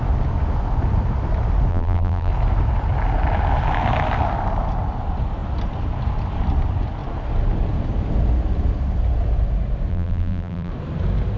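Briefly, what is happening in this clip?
Car driving over cobblestone and asphalt streets: a steady low rumble of tyre and road noise.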